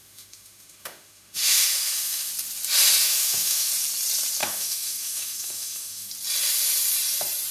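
Hot sesame-oil tempering of mustard seeds, urad dal and asafoetida poured from a small pan onto chutney, sizzling loudly as it hits. The sizzle starts suddenly about a second in, surges again a moment later, eases and rises once more near the end, with a spoon clicking against the pan as it scrapes the tempering out.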